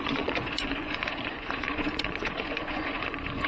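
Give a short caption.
Trek Fuel EX 7 full-suspension mountain bike rolling along a dirt singletrack: steady tyre and drivetrain noise with frequent sharp clicks and knocks as it goes over bumps and roots.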